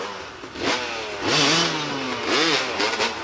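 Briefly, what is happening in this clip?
Dirt bike engine revved hard in several bursts, its pitch climbing and dropping each time, as on a steep, loose trail section.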